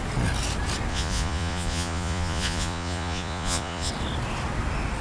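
Hand trowel digging in loose garden soil: a few faint, short scrapes and gritty ticks, spread irregularly over the first four seconds, over a low steady background rumble.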